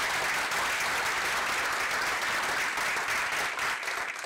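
Audience applauding loudly, a dense, steady mass of clapping.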